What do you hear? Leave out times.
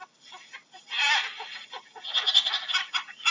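A penguin giving a harsh, braying call.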